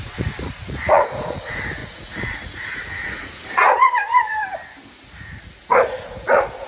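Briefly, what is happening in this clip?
Dogs barking up at a tree.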